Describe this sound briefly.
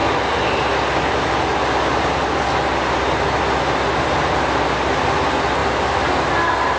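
JR Shikoku 2000 series diesel train standing at a platform with its diesel engines idling steadily.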